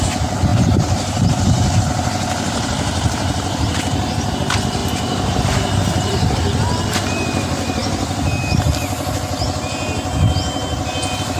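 Steady low rumble of a vehicle engine running, with a few low thumps.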